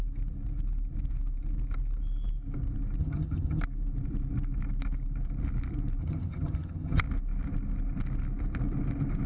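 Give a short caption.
Soapbox cart with no engine rolling fast down an asphalt road, heard from a camera on the cart: a steady low rumble of wind buffeting the microphone and wheels on the road, with a few faint rattles.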